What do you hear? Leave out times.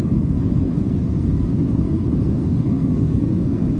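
Steady low rumble of a Boeing 737 cabin in flight: engine and airflow noise, even throughout.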